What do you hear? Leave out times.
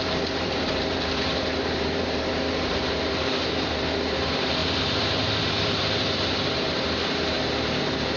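Concrete mixer truck's diesel engine running steadily at low revs as the truck creeps forward.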